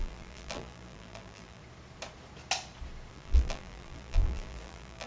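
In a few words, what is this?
baby swing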